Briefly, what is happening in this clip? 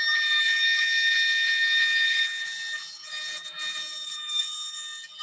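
Bandsaw blade cutting through plywood: a high, steady whine of several tones.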